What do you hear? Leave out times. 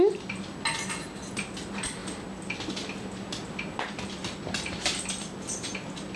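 Cavalier King Charles Spaniel fidgeting and scratching on a tile floor: many light metallic clinks and clicks from its collar tags and nails.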